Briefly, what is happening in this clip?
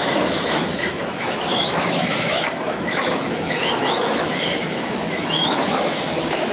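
R/C monster truck driving around on a concrete floor, with many short, high-pitched rising whines as it speeds up and turns.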